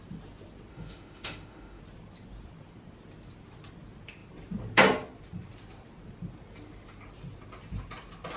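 Hand tools and small objects being handled at a kitchen wall and sink: a sharp knock about a second in, a louder clack about halfway, then a run of light clicks and taps near the end.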